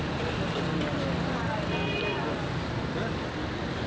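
Busy street ambience: steady traffic noise under background voices, with a few light clinks and a short ringing clink about two seconds in.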